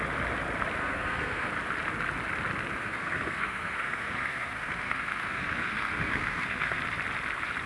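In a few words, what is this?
traffic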